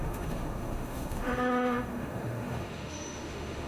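A flying insect buzzing briefly: one short, steady-pitched wing hum about one and a half seconds in, over a faint background hiss.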